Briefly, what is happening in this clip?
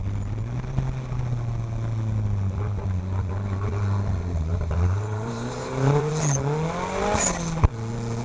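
Offroad race car's engine heard from inside the cab, its revs rising and falling again and again as it is driven hard around the dirt track.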